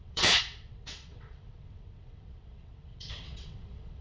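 .177-calibre air gun firing a pellet at the target: one sharp crack about half a second in and a smaller sharp knock just after. A short, softer clatter follows near the end.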